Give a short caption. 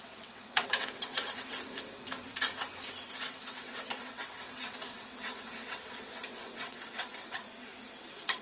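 Hand tool winding bolts into an alternator's casing: irregular light metal clicks and ticks, with a few sharper clicks.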